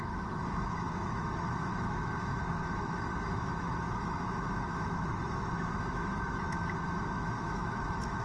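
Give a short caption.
A steady mechanical drone heard underwater, with a constant whine running through it and a few faint ticks.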